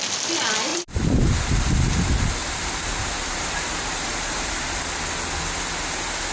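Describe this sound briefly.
Heavy rain falling steadily on wet ground and running water: a continuous hiss.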